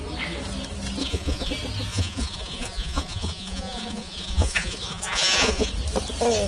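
Rooster clucking in short low calls, with a brief loud rustle a little past the middle, over a steady low rumble.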